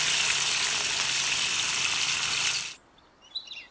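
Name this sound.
frying food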